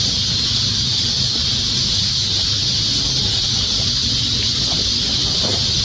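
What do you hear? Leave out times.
Steady high-pitched chorus of insects in a summer field, over a low steady rumble.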